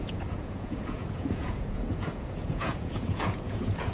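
Horse cantering on a sand arena: a few soft, muffled hoofbeats over a low, steady rumble.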